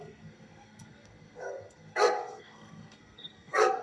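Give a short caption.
Shelter dogs barking: about a dozen short, sharp barks in scattered groups of one to three.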